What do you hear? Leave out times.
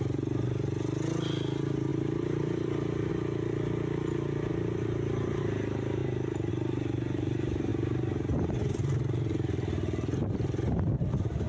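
Motorcycle engine running steadily as the bike is ridden along a rough dirt track, heard from the back seat.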